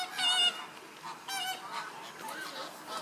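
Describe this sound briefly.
Flock of Caribbean flamingos calling: many short honking calls overlapping one another without a break.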